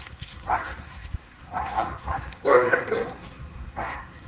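German Shepherd puppy barking: a few short barks about a second apart, the loudest about two and a half seconds in.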